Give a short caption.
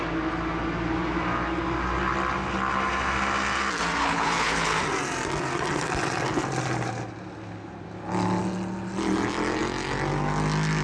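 Race car engines at high revs going by one after another, each engine note dropping in pitch as it passes.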